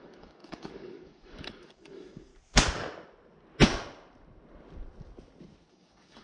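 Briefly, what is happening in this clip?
Shotgun shots fired at flying wood pigeons: three loud reports.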